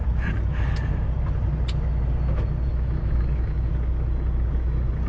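Heavy truck's diesel engine and road noise heard inside the cab while driving: a steady low rumble, with a couple of faint clicks about one and two seconds in.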